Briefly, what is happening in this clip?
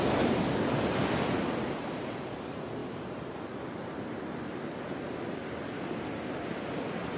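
Ocean surf.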